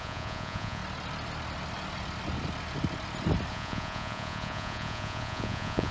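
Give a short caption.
Caterpillar 7.2-litre diesel of a 2002 Ford F750 dump truck idling steadily, with a steady high whine over the low engine note.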